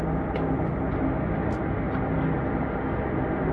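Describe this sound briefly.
Wall-mounted oscillating electric fan running: a steady whir with a faint hum, and a few light ticks scattered through it.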